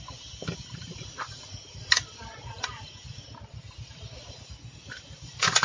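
Scattered clicks and clacks of a mini PC's aluminium case and metal internal frame being picked up and set down on a tabletop, the loudest a little over one and a half seconds in and a quick double clack near the end.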